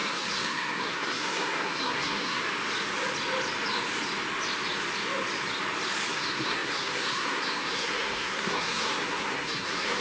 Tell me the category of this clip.
Sound effects > Natural elements and explosions